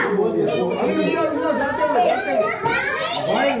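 Children and adults chattering and talking over one another, with a brief click about three seconds in.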